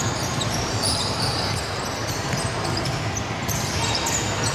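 Game sounds of live basketball play on a wooden court: a basketball bouncing and players' feet on the floor, over a steady background noise of the hall.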